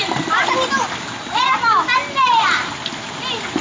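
Children's high-pitched voices calling out in short bursts, over water splashing as they wade about in a shallow stream.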